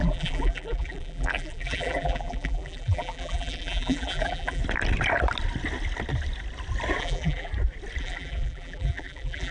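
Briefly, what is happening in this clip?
Water gurgling, sloshing and splashing, heard partly underwater.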